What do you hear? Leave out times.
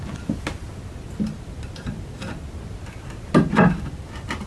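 Wooden rocking chair frame and rockers being handled during a dry fit: faint taps and clicks.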